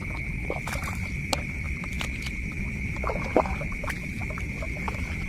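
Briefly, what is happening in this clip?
Footsteps rustling and crunching through rice-field grass and stubble, with scattered small clicks and snaps.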